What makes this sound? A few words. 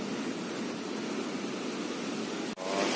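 rushing water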